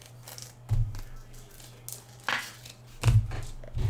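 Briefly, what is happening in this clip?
Hands handling trading cards and packs on a tabletop: a few soft knocks.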